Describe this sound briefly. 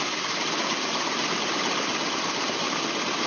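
Kaman K-MAX intermeshing-rotor helicopter running steadily on the ground, its turbine engine and two rotors turning.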